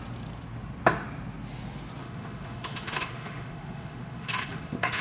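Half-inch-drive ratchet wrench on a suspension bolt: a single sharp metallic snap about a second in, then short runs of quick ratchet clicks as the handle is swung back and forth.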